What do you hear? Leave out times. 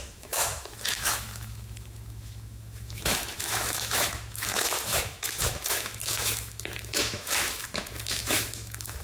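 Hands squeezing, folding and stretching clear glitter slime packed with small beads: sticky crackling and sharp popping as the slime is worked, in busy spells with short lulls between.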